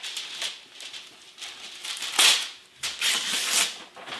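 Wax paper being pulled off its roll and handled over the plan, rustling and crackling in a run of short bursts, the loudest about halfway through and a longer one shortly after.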